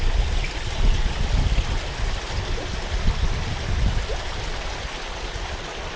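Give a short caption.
Small garden waterfall pouring into a koi pond, a steady splashing trickle, with strong wind buffeting the microphone in uneven gusts.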